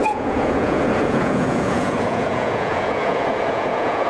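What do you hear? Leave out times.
Train running on the rails.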